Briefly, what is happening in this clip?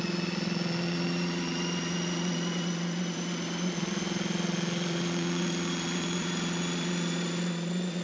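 Lexus GS F's 5.0-litre V8, heard through its JoeZ cat-back exhaust, making a wide-open-throttle pull on a chassis dyno. A thin whine climbs steadily in pitch as the rollers and tyres gain speed. The engine note holds fairly steady.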